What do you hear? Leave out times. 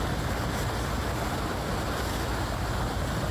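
Sea water rushing past the hull of a sailing yacht under way, with wind noise on the microphone.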